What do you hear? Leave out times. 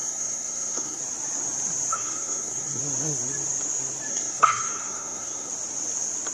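Steady high drone of forest insects.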